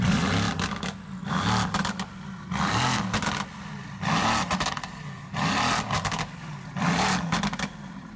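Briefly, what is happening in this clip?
Mercedes-AMG GT S twin-turbo 4.0-litre V8 through an Fi Exhaust valvetronic catback with catless downpipes, blipped again and again from idle.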